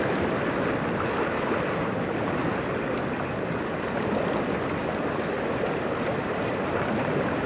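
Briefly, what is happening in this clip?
Steady rushing of wind and waves on open water, an even noise with no distinct events.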